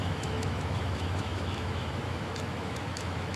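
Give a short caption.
Outdoor background.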